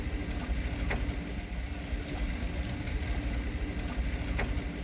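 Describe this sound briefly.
Steady low rumble of a sailboat under way, water and wind rushing past, with wind buffeting the microphone.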